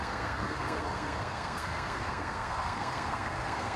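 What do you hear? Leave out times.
Airbus A380 jet engines running at taxi power: a steady, even rushing noise with a low rumble beneath it, holding level throughout.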